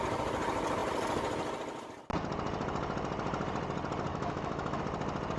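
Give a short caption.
Fishing boat's engine running steadily with a fast, even chugging.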